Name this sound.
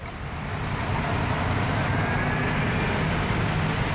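traffic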